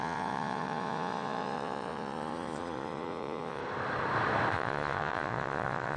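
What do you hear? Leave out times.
Paramotor engine running steadily, its tone sweeping and phasing as it moves.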